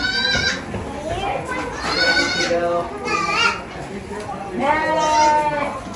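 Goats bleating in a barn, several separate wavering calls of up to about a second each.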